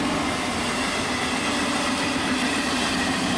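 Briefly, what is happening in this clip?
Indian Railways EMU local train passing at speed.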